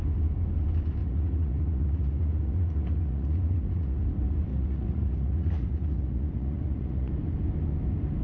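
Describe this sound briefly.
Boeing 787's Rolls-Royce Trent 1000 turbofans at takeoff thrust with the runway rumble, heard inside the cabin during the takeoff roll and lift-off.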